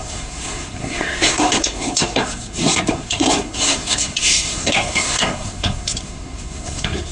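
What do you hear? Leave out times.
A thin metal LAILE under-panel plate being handled and fitted against the car's underside: irregular clicks, taps and light metallic knocks, in clusters with short gaps between them.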